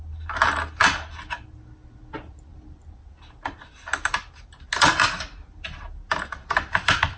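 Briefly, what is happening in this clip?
Batteries being pushed into the plastic battery compartment of an Ozeri ProMax 560 bathroom scale: an irregular run of sharp clicks and snaps.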